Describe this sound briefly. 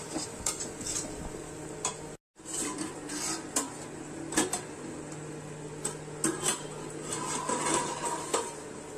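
Steel spatula stirring and scraping prawn masala in a metal pan: repeated clattering strokes against the pan over the sizzling masala.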